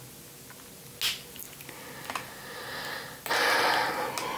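One sharp click about a second in, then the rustle of cosmetics packaging being handled, which grows louder from about three and a half seconds in.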